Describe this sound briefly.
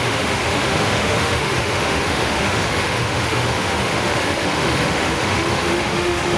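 Steady rushing flight-deck noise of a Boeing 777-300ER taxiing, from its engines at taxi power and the cockpit air-conditioning airflow.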